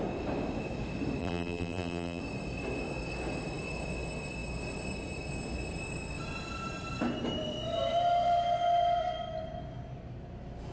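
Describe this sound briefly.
R160 subway train pulling into a station and braking to a stop: a low rumble with a high, steady squeal.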